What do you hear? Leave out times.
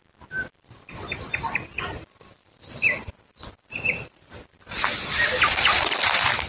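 Songbirds chirping and whistling faintly in short, scattered notes.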